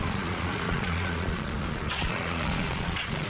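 Road traffic on a wet street, cars and motorbikes passing: a steady hiss with a low engine hum underneath.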